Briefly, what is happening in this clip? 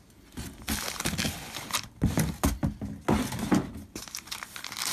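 Clear plastic outer sleeve of a 12-inch vinyl LP crinkling and rustling as the record is handled and lifted out of its cardboard box.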